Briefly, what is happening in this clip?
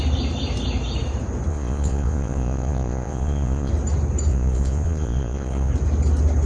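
A songbird singing quick series of short, down-sliding chirps in several bursts, over a steady low hum.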